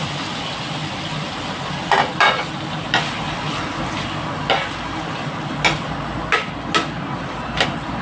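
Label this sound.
ladle and pan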